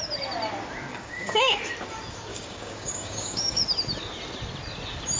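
A small songbird singing a short phrase of high chirps that step downward, repeated three times. A single brief voice-like sound comes about one and a half seconds in.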